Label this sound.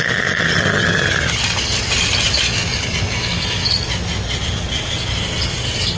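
train brakes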